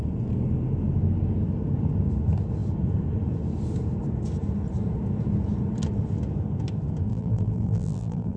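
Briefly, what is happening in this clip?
Low, steady rumble of a car's engine and tyres heard from inside the cabin while driving, with scattered faint clicks and taps.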